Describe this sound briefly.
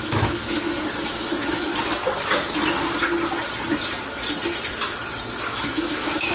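Water running from a kitchen tap while pots and utensils clatter in the sink.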